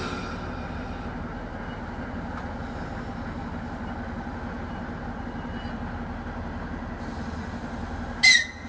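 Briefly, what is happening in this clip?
DR1B diesel multiple unit approaching slowly.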